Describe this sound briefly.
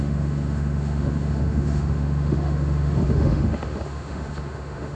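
Motorboat engine running with a steady low drone under rushing wind and water noise as the boat travels.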